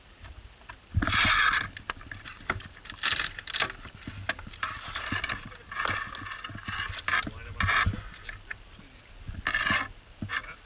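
Dungeness crabs being split on a hinged crab guillotine: a series of short crunching, scraping bursts of cracking shell and the blade knocking on the wooden board, the loudest about one and a half seconds in.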